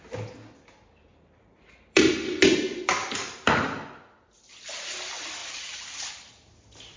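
Water poured from a plastic bucket over a person's head and splashing into the pool of liquid, an even rush lasting under two seconds, starting about four and a half seconds in. Just before it, a few loud, short vocal cries.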